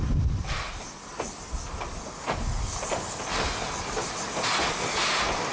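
Steam locomotive working past, its exhaust chuffs hissing in a steady beat of about two a second that grows louder from the middle on, with a few sharp clicks of wheels on rail joints before it.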